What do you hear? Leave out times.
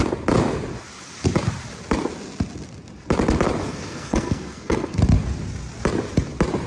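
Aerial fireworks shells bursting in a steady barrage: sharp bangs come irregularly, often several close together, and each trails off in echo.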